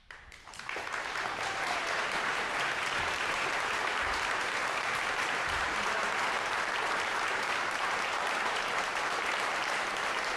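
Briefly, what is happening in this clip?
Audience applauding.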